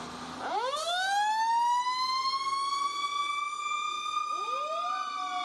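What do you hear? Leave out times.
Fire apparatus diesel engines running steadily.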